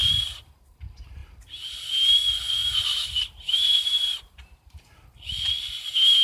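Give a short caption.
A small hand-held whistle blown by mouth in a series of about five breathy blasts, each a steady, high, piercing tone.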